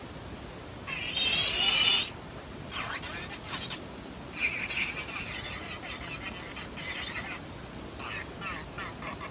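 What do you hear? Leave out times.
Electric nail drill's bit filing a dip-powder nail: a high rasping hiss in short passes that start and stop.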